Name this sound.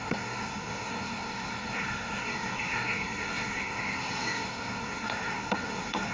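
hatchet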